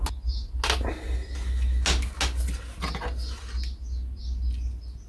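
Several light clicks and taps, the sharpest about one and a half seconds in, from crocodile clips and leads being handled while the electrodes are set up, over a low steady hum.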